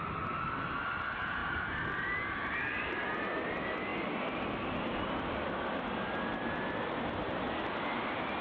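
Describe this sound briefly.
A B-52 Stratofortress's eight turbofan jet engines running at take-off power, a loud steady jet roar.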